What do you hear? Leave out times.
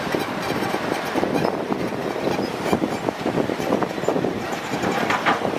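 Hitachi Zaxis 200 excavator's diesel engine working under load while it digs and loads a dump truck, with steady irregular knocks and clatter of the bucket and dirt clods striking the truck bed.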